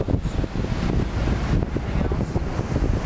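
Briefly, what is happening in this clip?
City street traffic, with cars and an SUV passing close by, mixed with an uneven rumble of wind on the microphone.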